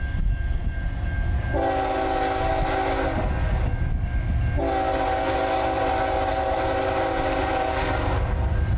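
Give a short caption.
The air horn of a BNSF ES44C4 locomotive sounds the grade-crossing signal, long, long, short, long, as the train approaches.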